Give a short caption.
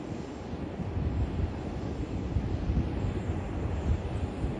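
Airbus A220-300's Pratt & Whitney geared turbofan engines on final approach.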